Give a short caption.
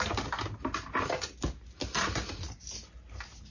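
Hand-cranked cut-and-emboss (die-cutting) machine turning.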